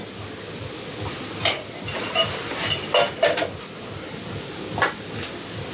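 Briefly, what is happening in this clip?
Metal pots, lids and utensils clinking and knocking as they are handled at a kitchen counter: about ten scattered sharp clinks, some with a short metallic ring.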